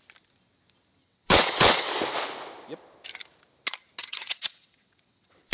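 Bul Armory EDC 4.25 9 mm pistol firing two quick shots, each ringing out over the range. A run of small clicks follows, then two more quick shots near the end. The shots are the last rounds of each magazine in a test that the slide locks back on empty.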